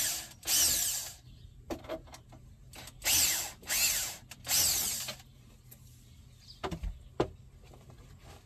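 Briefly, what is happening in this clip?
Cordless drill/driver backing out screws: six short bursts of motor whine in two groups of three.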